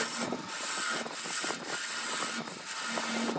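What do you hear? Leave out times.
A turning chisel cutting into a wooden blank spinning on a wood lathe: a continuous scraping cut, broken by many short dips as the tool's pressure eases and bites again.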